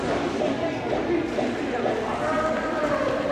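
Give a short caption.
Indistinct chatter of many voices overlapping in a large gym, with no single voice standing out.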